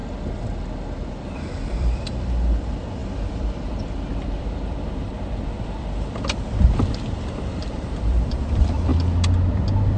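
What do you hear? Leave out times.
Car engine and road noise heard from inside a moving patrol car.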